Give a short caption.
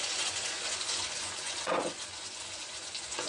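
Chicken pieces sizzling steadily in hot oil in a frying pan.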